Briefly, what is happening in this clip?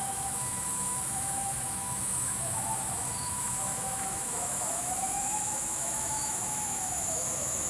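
Insects shrilling steadily in a high band, with distant emergency-vehicle sirens.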